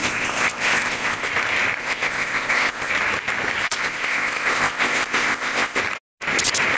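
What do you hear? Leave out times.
Audience applauding in a hall.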